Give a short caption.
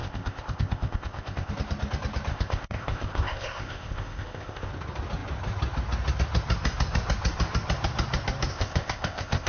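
Công nông farm truck's single-cylinder diesel engine chugging steadily under way, loud and rapidly pulsing.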